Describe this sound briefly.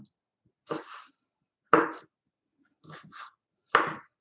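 Kitchen knife chopping pitted olives on a wooden cutting board.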